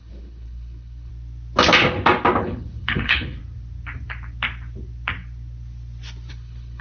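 Pool break shot: the cue strikes the cue ball and it smashes into the racked balls with a loud burst of sharp clacks about one and a half seconds in, followed by scattered ball-on-ball clicks and cushion knocks that thin out over the next few seconds. A low steady hum runs underneath.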